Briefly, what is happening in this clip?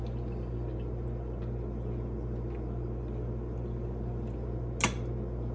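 A steady low mechanical hum, like a kitchen appliance or fan running.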